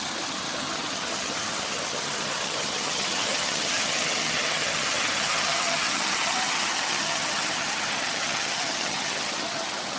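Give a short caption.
Jägala waterfall: a wide curtain of water pouring over a rock ledge, a steady rush of falling water.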